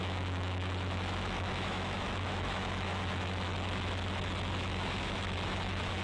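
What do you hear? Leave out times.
Align T-Rex 450 electric RC helicopter running steadily, its motor and spinning rotor making a loud, even low drone. It is heard right up close from a camera carried on the helicopter.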